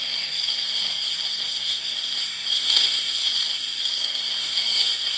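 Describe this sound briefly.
Helicopter turbine engine running on the ground with its rotor turning: a steady, high-pitched whine.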